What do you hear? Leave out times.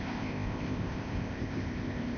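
Two DB Class 218 diesel-hydraulic locomotives coupled together and running light past.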